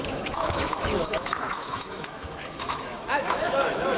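Épée fencing bout: quick sharp clicks and taps of blade contact and footwork on the metal piste through the middle, with voices in a large hall. A voice rises shortly before the end, as a touch is scored.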